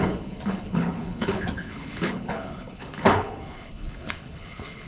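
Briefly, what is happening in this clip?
A hiker's footsteps and scuffs, with irregular knocks and clanks against steel stairs and railings.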